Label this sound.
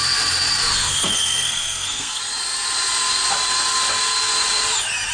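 robot vacuum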